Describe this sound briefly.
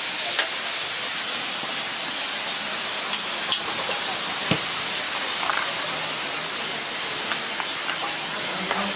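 Steady sizzle of kielbasa sausages and onions frying in a large flat pan, with occasional light clicks of metal tongs.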